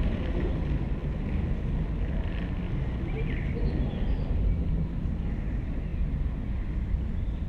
Beselich Niedertiefenbach, Grabenstr. - quiet summer evening
quet summer evening in small viallge. two kids are still on the street, nothing special happens.